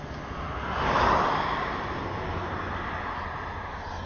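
Motorcycle riding on a highway: a steady rush of wind and road noise over a low engine rumble, which swells briefly about a second in.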